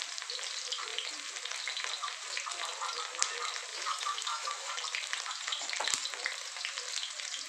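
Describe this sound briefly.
Garlic and shallots sizzling and crackling in hot oil in a stainless steel wok, stirred with a metal spatula that scrapes and knocks against the pan now and then.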